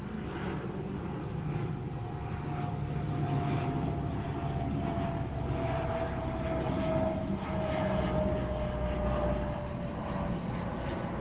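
De Havilland Dash 8 twin-turboprop airliner flying past: a steady propeller drone whose main tone slowly falls in pitch as it passes, loudest about seven to eight seconds in.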